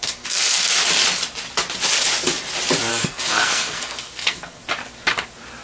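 Paper and cardboard packaging rustling and scraping in irregular bursts as items are handled inside a cardboard box, with a few sharp clicks.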